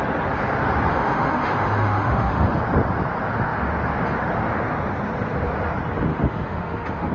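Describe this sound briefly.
Road traffic on a busy city street: a steady wash of car and tyre noise from passing vehicles.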